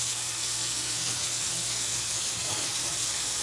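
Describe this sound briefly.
Chicken strips sizzling steadily in a nonstick skillet, an even hiss.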